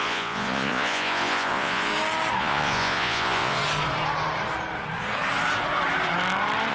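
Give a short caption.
Drift cars sliding in tandem: several engines rev up and down over and over, with the hiss and squeal of tyres spinning.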